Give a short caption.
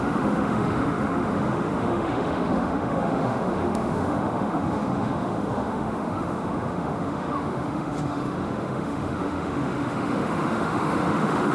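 Bombardier Flexity 2 tram running along street track and passing close by.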